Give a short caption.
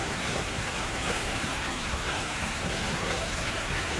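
Running water splashing and rushing steadily, an even wash of sound with no breaks.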